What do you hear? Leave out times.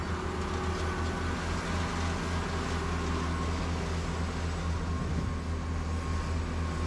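Heavy farm machinery engines running steadily: a continuous low drone with a few steady whining tones above it.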